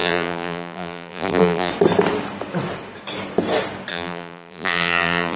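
Scattered light clinks of chopsticks and spoons against ceramic bowls and plates, with a soft rustle near the end.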